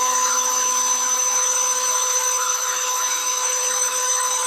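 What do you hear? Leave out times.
CNC router's compact trim-router spindle running at high speed and cutting foam board, a steady high whine.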